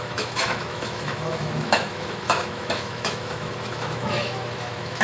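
Sliced onions frying in hot oil in a pan: a steady sizzle with several sharp crackles spaced through it.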